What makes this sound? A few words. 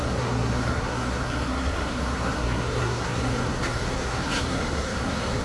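hum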